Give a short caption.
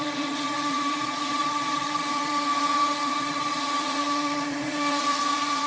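CNC router spindle running steadily while it cuts grooves into a large sheet: a steady whine made of several fixed tones, with the hiss of the cut over it.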